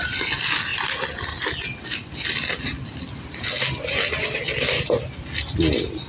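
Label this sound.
rooster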